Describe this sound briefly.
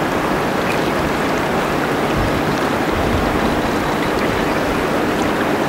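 River water running steadily under a bridge: an even, constant rushing sound.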